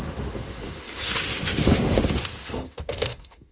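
Strong wind buffeting the microphone outdoors, a gusting low rumble that rises and falls. A few sharp clicks come just before the sound cuts off suddenly near the end.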